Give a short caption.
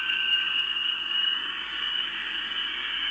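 Rolls-Royce Avon turbojet of the BAC 221 (rebuilt Fairey Delta 2) running on the ground.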